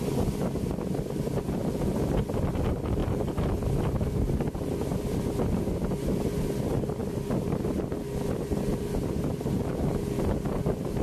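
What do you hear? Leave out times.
Yamaha outboard motor on a speedboat running steadily at speed, with a constant engine drone, the wake rushing, and wind buffeting the microphone.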